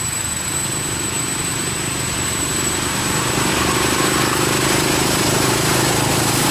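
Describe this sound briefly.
A motor vehicle passing by.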